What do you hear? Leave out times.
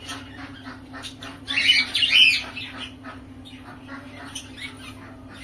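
Caged pet birds chirping and squawking.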